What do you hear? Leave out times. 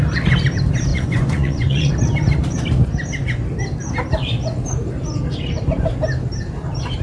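Fowl clucking amid many short, high chirps from small birds, over a steady low rumble.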